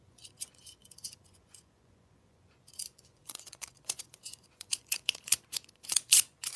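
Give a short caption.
Light scattered clicks and taps.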